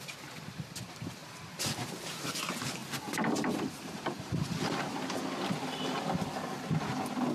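Irregular wooden knocks and thumps on a small wooden river boat, the loudest about two and a half and four and a half seconds in.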